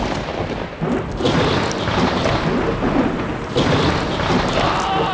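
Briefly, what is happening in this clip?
Loud thunder-like rumble on a film soundtrack.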